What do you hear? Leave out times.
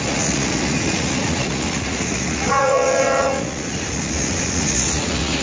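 Florida East Coast Railway intermodal freight train passing close by: a steady, loud rumble and clatter of the flatcars' wheels on the rails.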